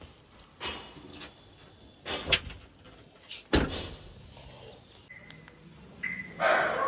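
A hatchback's tailgate slammed shut about three and a half seconds in: a single sharp bang, the loudest sound here, after a softer knock. Near the end a slatted metal gate is opened with a drawn-out squeak.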